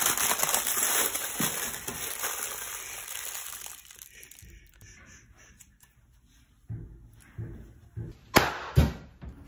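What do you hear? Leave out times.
Clear plastic packaging air pillows.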